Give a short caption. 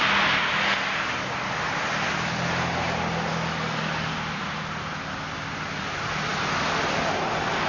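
Road traffic going by, several cars passing one after another in swells, over a faint low hum.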